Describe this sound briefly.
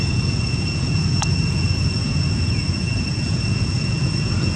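Steady outdoor ambience: a low rumble with a continuous high-pitched insect drone over it.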